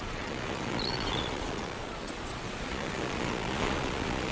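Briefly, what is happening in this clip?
Seaside ambience: a steady wash of surf that swells and fades slowly.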